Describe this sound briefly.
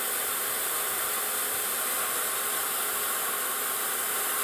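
Metal lathe running while turning a metal disc, with the steady hiss of a mist coolant sprayer over the machine noise.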